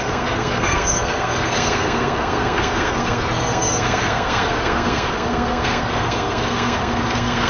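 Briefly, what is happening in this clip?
Lorry on the move, heard from under its chassis by the front wheel: engine, tyre and road noise.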